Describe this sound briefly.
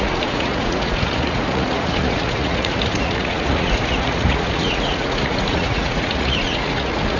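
Steady rushing outdoor noise at the foot of a dam wall.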